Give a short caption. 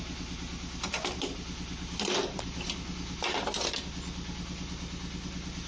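A steady low machine hum.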